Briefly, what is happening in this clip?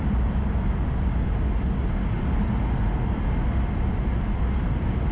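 Tohoku Shinkansen train running steadily, a constant low rumble and rushing noise heard inside the passenger cabin.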